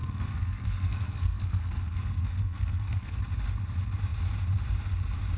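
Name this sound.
motorcycle engine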